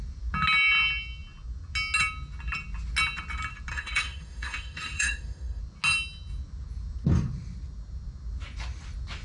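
Small steel tuning weights for a Polaris RZR Pro XP primary clutch's flyweights clinking against each other and the metal clutch parts as they are handled and set in, each clink ringing briefly, with a quick run of clinks in the middle. A single duller knock about three-quarters of the way through is the loudest sound.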